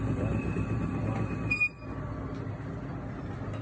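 Metal-turning lathe running, a steady mechanical whir with a thin high whine. A little under two seconds in there is a short sharp squeal and clunk, and the machine then carries on as a quieter, steadier hum.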